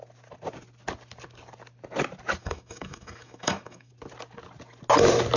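Thin clear plastic takeout-container lid being cut and pierced with a kitchen knife for drainage holes: scattered small clicks and taps, then loud crinkling of the plastic as it is handled, starting about five seconds in.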